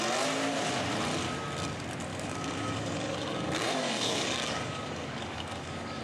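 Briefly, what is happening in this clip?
A mud truck's engine revving hard in deep mud, its pitch repeatedly climbing and falling.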